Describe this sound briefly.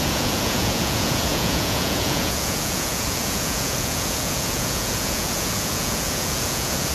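Waterfall: a steady, unbroken rush of falling water, full from deep rumble to high hiss.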